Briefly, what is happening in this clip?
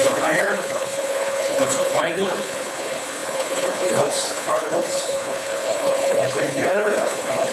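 Steady machinery hum of water-treatment plant equipment, two even tones held throughout, with indistinct voices of people talking over it.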